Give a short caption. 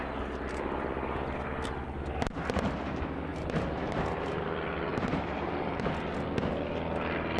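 Piston engines of a First World War replica triplane and biplane flying a mock dogfight: a steady propeller drone whose pitch shifts a few times as the aircraft manoeuvre, with occasional sharp cracks over it.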